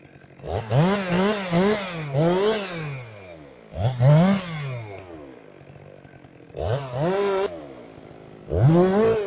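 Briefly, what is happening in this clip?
Chainsaw revving up for a series of cuts into a fallen tree, about a dozen in all, dropping back to idle between each.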